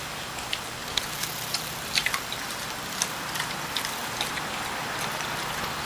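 A Rottweiler chewing raw mackerel: irregular sharp, crunching clicks, most of them between about a half and four seconds in, over a steady low background hum.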